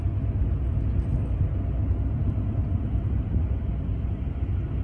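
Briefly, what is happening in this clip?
Steady low rumble of a distant engine.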